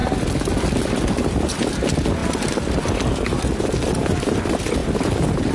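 Steady low rumbling racetrack ambience from the broadcast feed as the harness field follows the mobile starting gate, with no single sound standing out.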